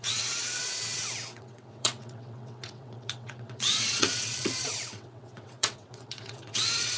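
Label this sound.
power drill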